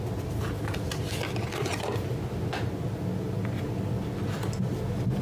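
Oracle cards being handled and laid down: faint, scattered taps and slides of card on card, with a few short clicks.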